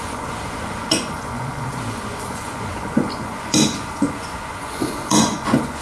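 Metal fork clinking and scraping against a ceramic dish while cutting into baked pineapple: several sharp clinks, the loudest about three and a half and five seconds in.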